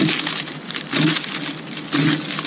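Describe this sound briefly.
Dry birch bark and thin twigs crinkling and crackling under hands as a tinder bundle is packed.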